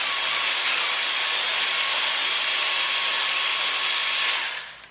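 Cordless power tool running steadily as it backs out a T50 Torx bolt holding a timing chain guide on the Golf R's 2.0 TSI engine, then stopping near the end.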